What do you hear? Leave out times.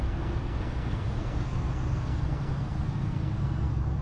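Cab noise of a DAF heavy recovery truck under way, towing a loaded 26-tonne lorry on its boom: its diesel engine runs with a steady low drone.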